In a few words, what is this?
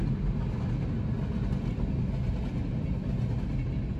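freight train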